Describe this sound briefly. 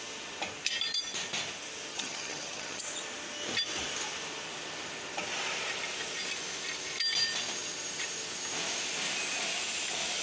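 Hydraulic tube-cutting press running steadily while its die cuts square steel tube.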